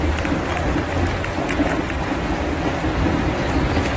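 Gusty wind ahead of a thunderstorm: a steady outdoor rush with low rumbling of wind on the microphone.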